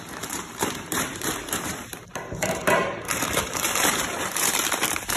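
Thin plastic bags of frozen fruit crinkling and rustling as they are handled and one pack is pulled out of another, a run of small irregular crackles.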